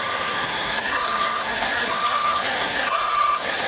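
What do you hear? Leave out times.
Heavy diesel machinery running loudly, with a backup alarm beeping steadily at an even pace.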